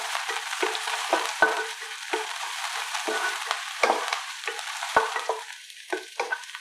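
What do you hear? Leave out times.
Sliced onion frying in hot oil, sizzling as a spatula stirs it with repeated scrapes.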